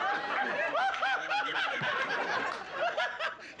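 Sitcom studio audience laughing together after a joke, dying away near the end.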